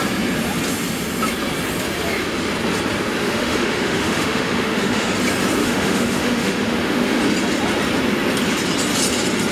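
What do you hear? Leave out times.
A container freight train rolling past.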